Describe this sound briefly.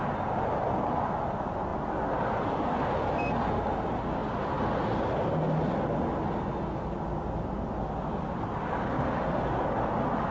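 Road traffic noise.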